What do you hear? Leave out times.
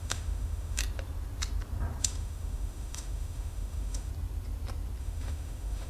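Close-miked chewing of raw magnolia petals: irregular crisp, crunchy clicks, about a dozen, over a steady low hum.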